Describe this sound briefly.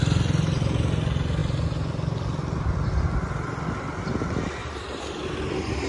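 A motor vehicle's engine passing close by.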